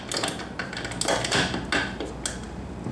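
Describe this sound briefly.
Hard clicks, knocks and rattles as the parts of a swing-arm lamp head (shade, socket housing and arm bracket) are handled and fitted together, in short bursts several times.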